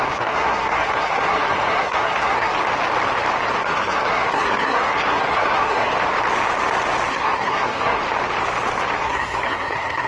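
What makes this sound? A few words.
audience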